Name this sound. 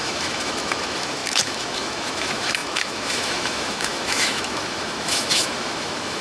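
wood splitting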